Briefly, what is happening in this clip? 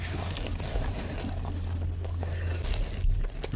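Close-miked chewing of a mouthful of mutton biryani, with wet mouth smacks and sharp clicks at an irregular pace.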